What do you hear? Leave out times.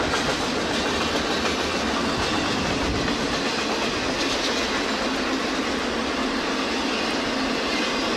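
Intermodal freight train's double-stack container cars and trailer flatcars rolling past close by.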